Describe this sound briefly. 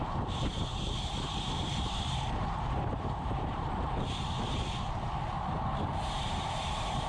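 Steady rush of wind on the microphone, mixed with tyre noise, from a road bike riding in a pack at about 25 mph. A higher hiss comes and goes several times.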